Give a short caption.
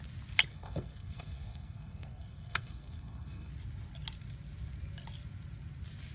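A metal spoon stirring a shredded salad mixture in a ceramic bowl, with irregular sharp clinks as the spoon strikes the bowl, over a steady low rumble.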